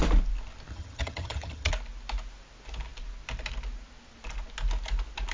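Typing on a computer keyboard: irregular keystrokes, with a louder cluster of strokes about half a second to half a second in.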